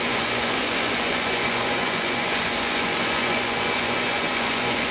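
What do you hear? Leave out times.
Reliant 6x48-inch belt sander running together with a shop vacuum on its dust port, while a fretboard in a radius-sanding jig is worked against the 80-grit belt. The machines make a steady hiss with a constant mix of motor tones.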